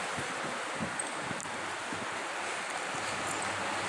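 Steady outdoor background hiss, wind-like, with a faint click about one and a half seconds in.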